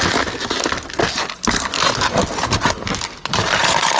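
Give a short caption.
Rummaging through a cardboard box: cardboard and packed items rustling and crinkling, with small objects clicking and knocking against each other.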